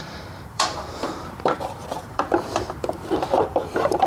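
Irregular clicks and knocks of tools and hardware being handled during a skid plate install, with a quick cluster of louder knocks near the end.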